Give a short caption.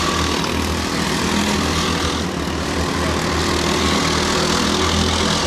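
Several 270cc four-stroke racing kart engines running around the circuit together, making a steady blended drone that swells a little as the karts come nearer.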